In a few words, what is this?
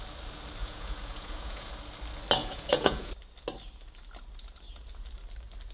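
cooking sounds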